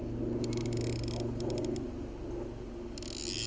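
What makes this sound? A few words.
fishing reel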